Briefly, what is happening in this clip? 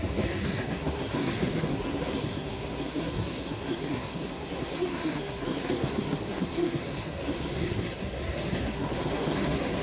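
Freight train of tank cars and covered hoppers rolling past at speed close by: a steady loud rumble of steel wheels on rail, with sharp clicks and clatter as wheels cross rail joints.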